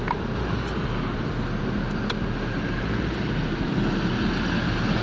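A steady background engine drone, with two sharp clicks, one just after the start and a louder one about two seconds in.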